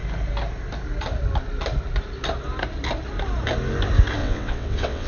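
Horse's hooves clip-clopping on a paved street at a walk, about three or four hoofbeats a second, over the low rumble of the horse-drawn carriage's wheels rolling past.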